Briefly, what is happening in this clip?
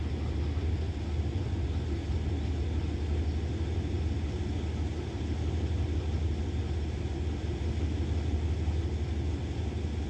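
Diesel locomotive idling close by with a steady low engine rumble.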